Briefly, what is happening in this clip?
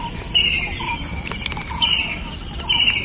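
Riverside outdoor sound.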